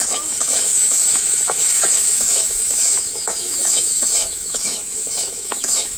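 Diced potatoes frying in oil in a metal karai, a steady sizzle, while a metal spatula stirs them, scraping and clinking against the pan several times.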